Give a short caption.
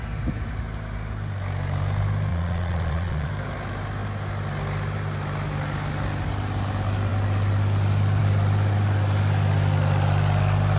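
Mahindra 265 tractor's three-cylinder diesel engine running steadily under load while it drives a rotavator through wet soil.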